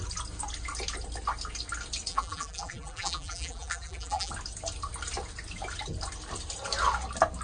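Seawater trickling and dripping in an open Groco ARG-750 bronze raw-water sea strainer. The strainer is still leaking because its ball-valve seacock is not fully shutting off the flow.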